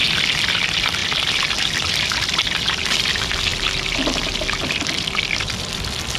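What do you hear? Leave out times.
Crumbed flathead fillets sizzling in hot oil in a frying pan on a portable gas stove: a dense crackle full of small pops.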